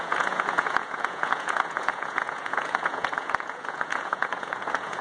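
Audience applauding: a steady round of dense clapping from many hands.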